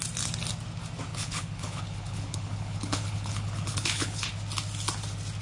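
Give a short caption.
Hands tearing open paper-and-tape parcel wrapping and breaking away styrofoam packing: irregular crackling, tearing and crunching strokes, over a steady low hum.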